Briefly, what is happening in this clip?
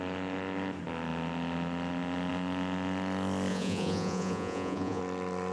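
Honda CD175 parallel-twin four-stroke motorcycle engine running through dual megaphone mufflers as the bike rides by on the road. The engine note climbs steadily and drops sharply a few times.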